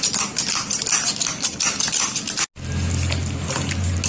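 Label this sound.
pepper adding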